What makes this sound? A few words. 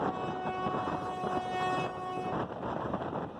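train horn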